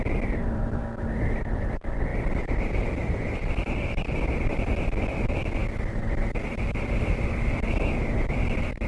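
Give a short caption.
Yamaha MT-15's 155 cc single-cylinder engine running under way, its pitch wandering with the throttle.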